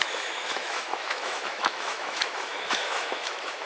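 Footsteps of walking boots crunching on a gravel path strewn with wet fallen leaves, about two steps a second, over a steady background hiss.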